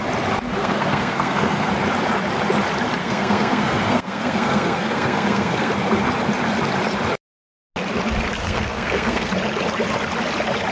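A small mountain stream rushing over rocks in a low cascade, a steady watery rush. It drops out completely for about half a second a little past the middle.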